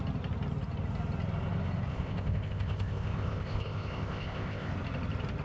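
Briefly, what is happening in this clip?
An engine idling steadily close by, a low, even rumble.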